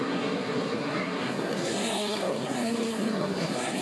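NASCAR stock cars' V8 engines at racing speed as the pack passes close by: a loud, steady engine noise, brightening about halfway through as a car goes past.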